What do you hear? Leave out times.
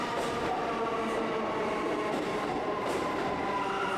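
R179 subway train pulling into an underground station.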